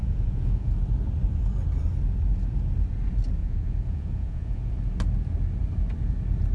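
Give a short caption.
Steady low rumble of a car driving along a paved road, heard from inside the cabin.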